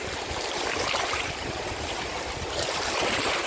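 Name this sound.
water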